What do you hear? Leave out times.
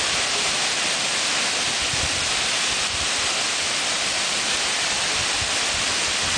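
Waterfall pouring onto rock: a steady, unbroken rush of falling water, bright and hissy.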